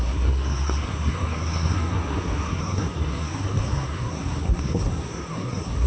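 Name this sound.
insect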